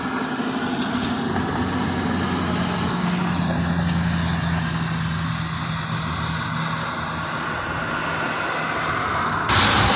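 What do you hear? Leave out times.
Road traffic on wet pavement: car and truck engines running as they pass, with tyre hiss on the wet road.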